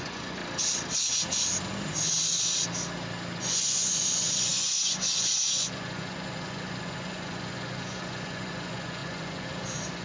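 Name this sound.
motor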